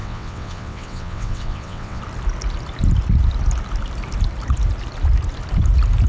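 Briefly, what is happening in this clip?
A running stream rushing steadily.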